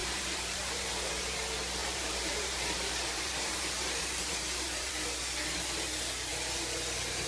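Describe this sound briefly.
Drywall texture hopper gun spraying thinned joint compound, a loud steady hiss of compressed air, over the steady hum of the pancake air compressor's motor.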